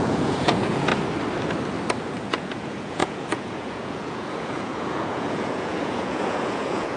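Sea surf washing onto a sandy beach, swelling and easing off, with a little wind. About eight short sharp clicks fall irregularly in the first half.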